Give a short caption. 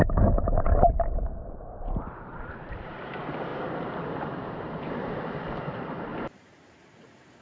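A hand and camera plunge into a shallow creek to release a brook trout: splashing.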